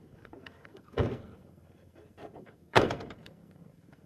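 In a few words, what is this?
man, car door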